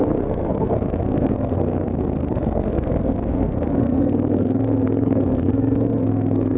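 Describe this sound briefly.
Motorcycle engine pulling uphill, its pitch rising as it accelerates out of hairpin bends and falling as it eases off, several times over.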